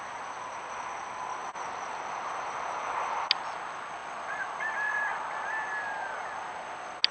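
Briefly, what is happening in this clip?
Steady night-time outdoor ambience through a trail camera's microphone: a hiss of insects.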